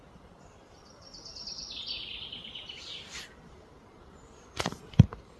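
A high, rapid trill that steps down in pitch, then two sharp knocks about four and a half seconds in, the second loud and deep.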